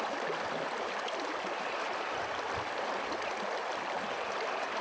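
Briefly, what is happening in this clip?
A mountain stream running steadily.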